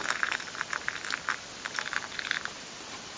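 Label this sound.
steeping tea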